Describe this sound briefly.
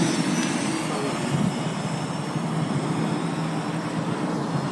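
Parrot Anafi quadcopter's motors and propellers running: a steady whirring hiss with a thin high whine that wavers up and down in pitch as the motor speed shifts.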